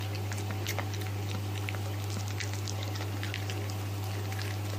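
Toy poodle puppy eating raspberries from a hand: faint, irregular chewing and smacking clicks over a steady low hum.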